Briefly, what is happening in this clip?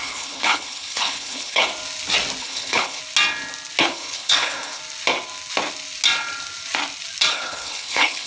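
Metal spatula striking and scraping a steel wok, each clang ringing, over the steady sizzle of nasi goreng frying.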